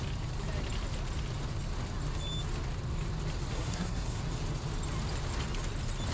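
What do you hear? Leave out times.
Bus engine and road noise heard from inside the cabin: a steady low rumble while driving.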